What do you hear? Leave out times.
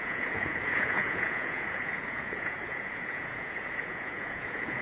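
Whitewater rapids at very high flow rushing steadily around a kayak.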